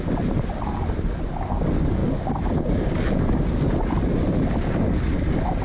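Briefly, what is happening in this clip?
Steady wind noise buffeting the microphone of a camera on a moving bicycle, a rough low rumble from the rushing air.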